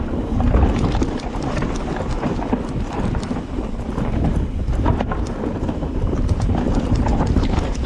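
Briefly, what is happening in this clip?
Mountain bike descending a dirt trail, heard from a handlebar-mounted camera: a steady low rumble of wind buffeting the microphone, with constant clattering and rattling as the bike runs over roots and bumps.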